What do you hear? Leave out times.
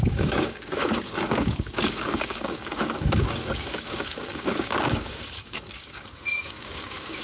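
A stream of running water pouring into a plastic bucket and splashing over muddy toy vehicles, with frequent irregular knocks and clatter as the toys are handled and bump against each other and the bucket.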